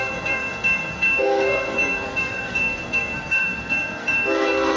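Diesel locomotive horn on a Norfolk Southern grain train sounding for a grade crossing: a short blast about one and a half seconds in, then a long one starting near the end. Under it, a level-crossing warning bell rings about twice a second over the rumble of the passing train.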